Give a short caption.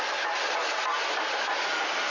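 A steam-hauled passenger train, LNER Thompson B1 class 4-6-0 No. 61306 Mayflower at the head of a rake of coaches, passing close by. It makes a loud, steady rolling of wheels on rails as the carriages go past.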